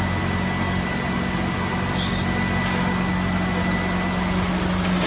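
Steady low machine hum with a faint constant whine above it, and two light clicks, one about halfway through and one near the end.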